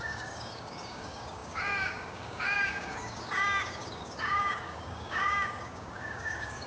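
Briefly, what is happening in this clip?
Dollarbirds calling.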